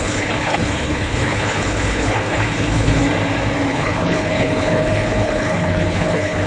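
Hand-held hair dryer running steadily, blowing air on hair being worked with a round brush. It has a constant hum, and a faint higher tone joins in a little past halfway.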